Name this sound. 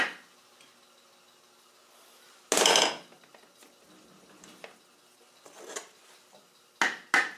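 metal parts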